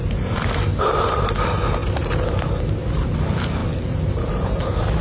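Night insects chirping in short, repeated groups of high pulses over a steady high trill, with one short louder noise about half a second in.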